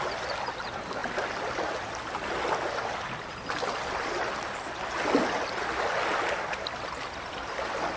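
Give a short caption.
Mountain stream running.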